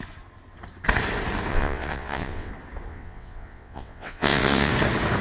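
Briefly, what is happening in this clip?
Fireworks display: scattered sharp cracks.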